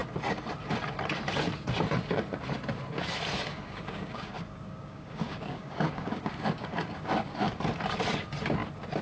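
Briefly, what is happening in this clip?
Cardboard blind boxes being handled and opened by hand: an irregular run of small taps, clicks and rubbing of card on card.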